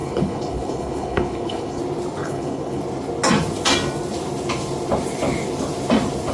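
A few sharp clinks and knocks, the two loudest about three and a half seconds in, over a steady low hum.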